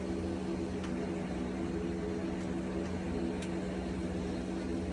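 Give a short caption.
Steady drone inside an airliner cabin: engine and airflow noise with a low, even hum, and a few faint ticks.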